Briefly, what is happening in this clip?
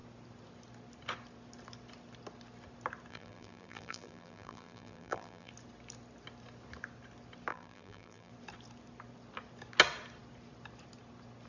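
Hands rubbing ketchup into raw pork spare ribs: soft wet squishing, with several sharp clicks and knocks from handling the dishes and one short squeak.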